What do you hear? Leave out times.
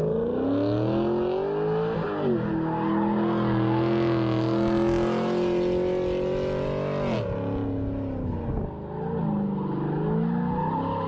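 Car engine held at high revs while the car spins donuts, rear tires spinning and squealing into smoke.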